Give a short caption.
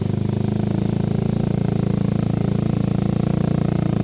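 Yamaha R15 V3's single-cylinder engine through an aftermarket Ronin Katana SE exhaust, running at low speed in traffic.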